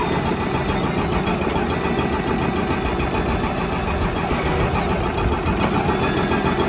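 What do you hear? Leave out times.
Wood-Mizer hydraulic portable sawmill's engine running steadily just after its first start-up of the day.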